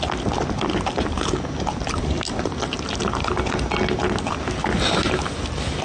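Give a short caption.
A dog eating close to the microphone: steady chewing, smacking and licking on a mix of kibble, soft sweet potato, beef and red pepper from a bowl.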